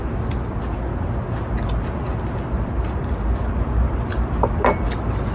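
Small clicks of eating utensils against dishes over a steady low background rumble, with one sharper click about four and a half seconds in.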